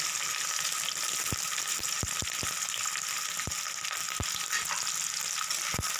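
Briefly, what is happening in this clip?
Cut onions frying in hot oil in a metal kadhai: a steady sizzle with scattered crackles.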